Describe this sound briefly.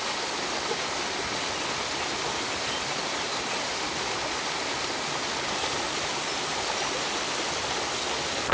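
Water rushing over a small waterfall and cascades in a rocky gorge.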